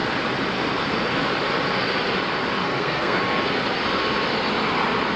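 Steady, loud rushing noise of jet aircraft on an airport apron, even throughout, with a faint thin whine in it.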